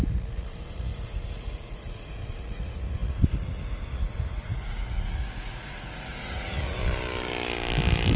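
Magnum 30 four-stroke engine of a radio-control model airplane in flight, a steady buzz that grows louder as the plane comes back by, its pitch bending as it passes near the end. Wind rumbles on the microphone at times.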